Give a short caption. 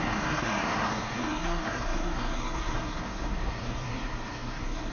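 Car engines idling in stopped traffic, heard from inside a car through its dash cam, as a steady hum.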